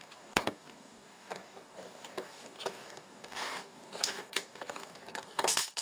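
Plastic Beyblade assembly chamber being twisted by hand: a string of small plastic clicks and scrapes, with louder rubbing bursts about halfway through and near the end, as the stacked Beyblade parts are pressed and locked together.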